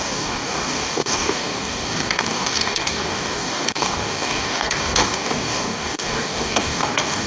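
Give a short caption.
Folding kayak's frame parts clicking and knocking as the frame is fitted into the hull skin: irregular sharp clicks and clacks, a few of them louder, over a steady hiss.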